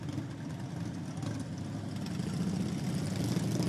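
Motorcycle engines idling steadily, growing a little louder near the end.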